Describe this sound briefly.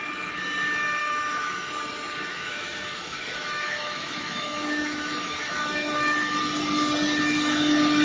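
CNC router spindle running at high speed and cutting into a wood panel: a steady high whine with several held tones over cutting noise.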